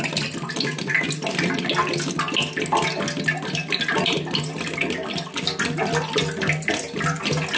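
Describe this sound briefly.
Water pouring and splashing out of a fabricated aluminium coolant header tank into a stainless steel sink as the tank is emptied, with a low steady hum underneath.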